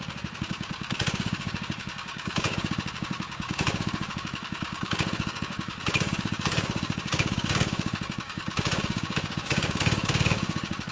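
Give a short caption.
Manco Thunderbird mini bike's 79cc engine pull-started, catching at once and idling.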